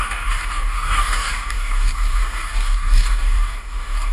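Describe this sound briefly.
Mountainboard wheels rolling over a rough track: a steady rolling noise that swells and fades.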